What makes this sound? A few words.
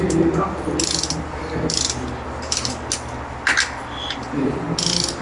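ratchet wrench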